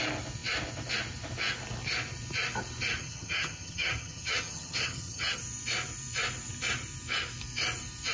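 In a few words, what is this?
model locomotive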